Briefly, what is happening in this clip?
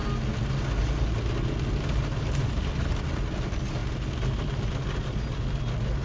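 Car driving on a wet road in rain: a steady low rumble of engine and tyres with a hiss of spray. A few short knocks come through.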